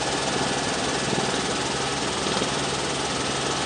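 Steady drone of an aircraft engine in flight, even and unbroken.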